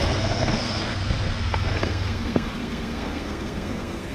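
Steady low rumble of a motor vehicle engine running, with a few faint clicks over it.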